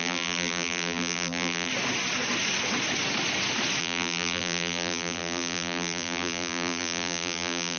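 Corrugated-board corner box forming machine running: a loud, steady mechanical noise with no distinct rhythm.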